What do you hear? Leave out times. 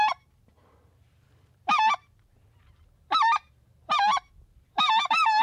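Goose honking.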